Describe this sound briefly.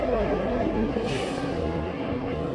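Solaris Urbino 15 city bus heard from on board while driving: its engine and drivetrain run with several pitched tones that slide up and down as it speeds up and slows.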